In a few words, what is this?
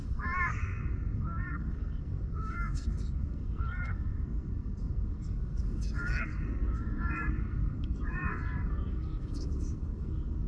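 crow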